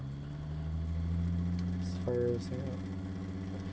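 Bedini pulse motor with a ferrite-magnet rotor running in SG mode: a steady low electrical hum from the rotor and pulsed coil, with a few faint clicks.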